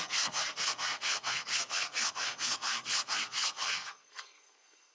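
A hand saw cutting through a wooden board in quick, even rasping strokes, about four a second. The sawing stops suddenly about four seconds in, followed by a faint knock.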